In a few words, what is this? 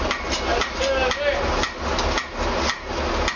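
hammer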